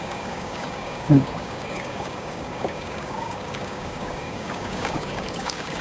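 Pond water swishing and splashing as a bamboo-framed hand net is swept through it and lifted out near the end, over a steady faint hum. A short louder low sound comes about a second in.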